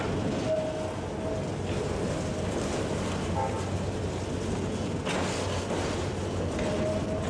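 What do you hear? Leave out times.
Freight train of autorack cars rolling past, with the steady rumble and clatter of wheels on rail, a few clanks, and thin whining tones that come and go.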